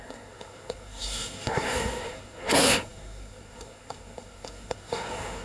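A person's quiet breathing, with one short, sharp sniff about three seconds in that is the loudest sound, and a few faint light ticks.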